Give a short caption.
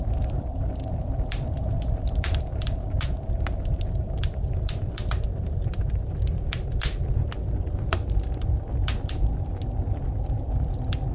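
Wood fire crackling in a wood stove, with irregular sharp pops and snaps, over a steady low rumble of blizzard wind.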